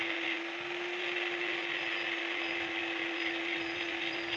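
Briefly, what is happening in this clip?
Electric workshop machine running steadily on metal.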